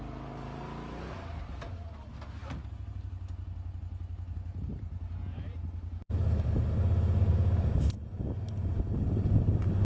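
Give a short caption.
Can-Am side-by-side UTV engine running at low revs as it crawls over a rutted dirt track.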